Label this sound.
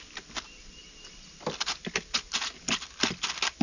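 handling noise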